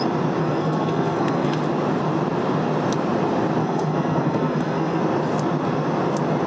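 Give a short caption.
Steady noise of a jet airliner's cabin in cruise: engine and airflow noise heard from inside, even and unchanging, with a few faint ticks.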